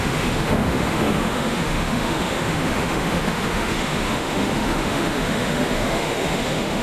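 Super typhoon winds with driving rain: a steady, unbroken rush of noise.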